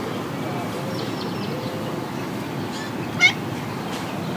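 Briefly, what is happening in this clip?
Cat meowing.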